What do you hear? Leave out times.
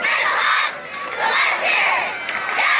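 A cheerleading squad shouting a cheer in unison, in short rhythmic shouted phrases.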